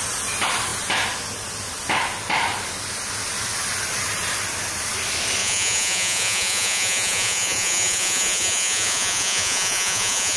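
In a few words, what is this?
spray gun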